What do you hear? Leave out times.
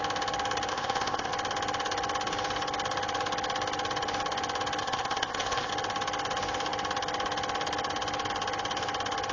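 A steady machine hum made of several held tones over a faint hiss, unchanging in level, with no other events.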